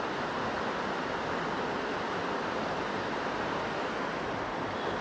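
Steady rushing of river water flowing past.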